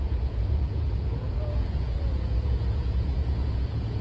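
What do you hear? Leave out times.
Steady low rumble of a train in motion, heard from inside a crowded sleeper coach, with faint voices in the background.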